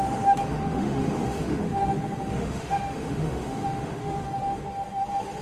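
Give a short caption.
Keihan 800 series train pulling away over the pointwork and round a tight curve, its wheels squealing in a steady high tone over the low rumble of the running gear.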